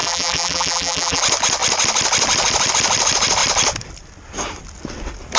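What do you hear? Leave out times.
Airsoft rifle firing on full auto.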